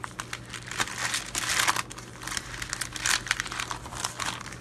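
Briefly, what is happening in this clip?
Brown paper produce bags from a Dutch greengrocer rustling and crinkling as they are handled, shuffled and turned over.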